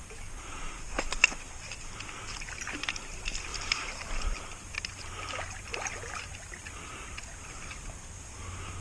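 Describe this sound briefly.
Light splashing and sloshing of creek water as a hooked brown trout is played and scooped into a landing net, with a few sharp clicks of handling.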